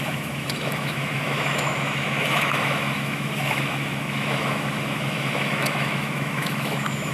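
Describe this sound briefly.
Beach ambience: a steady wash of surf and wind over a low steady hum.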